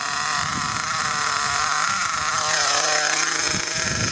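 Small nitro engine of an HPI Savage XL 5.9 RC monster truck running with a steady high whine. Its pitch dips and rises briefly about three seconds in. The engine is new and still in its running-in phase.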